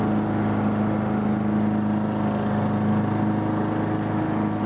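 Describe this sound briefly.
Riding lawn mower's Briggs & Stratton engine running at a steady speed while mowing: a constant, even hum.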